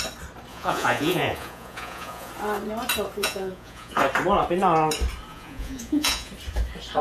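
Spoons and utensils clinking and scraping against bowls and plates as people eat at the table, with voices talking in between.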